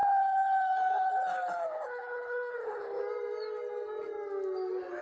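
Grey wolves howling in chorus: several long, overlapping howls at different pitches, held steady and then sliding slowly downward.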